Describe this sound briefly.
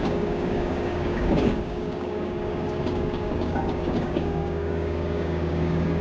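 Takeuchi excavator's diesel engine running steadily with a constant hydraulic whine, heard from the operator's seat, and a few sharp clanks of the bucket and rock.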